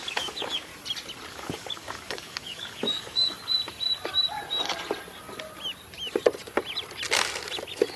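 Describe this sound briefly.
Ducklings peeping in quick chains of short, high calls, with scattered sharp taps as their bills peck feed off the hard plastic bed of a toy truck.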